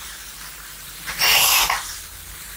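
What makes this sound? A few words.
pencil on paper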